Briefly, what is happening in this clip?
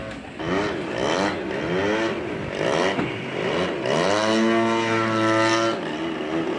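Model aircraft's GP 76 engine and propeller running through aerobatics.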